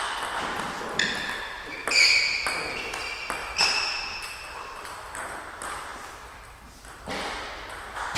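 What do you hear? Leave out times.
Table tennis ball being hit back and forth in rallies, clicking off the bats and bouncing on the Tibhar table.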